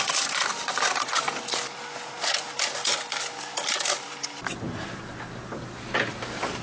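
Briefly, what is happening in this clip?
Handling noise from unpacking a printer.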